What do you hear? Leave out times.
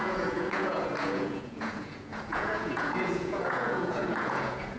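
Table tennis rally.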